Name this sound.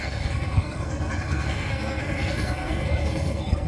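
steam locomotive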